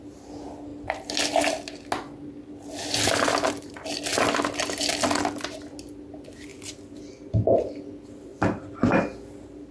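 Rustling and crinkling of kitchen handling as chopped green onions are added to minced chicken in a plastic mixing bowl, in two stretches, followed by three short sharp knocks. A faint steady hum runs underneath.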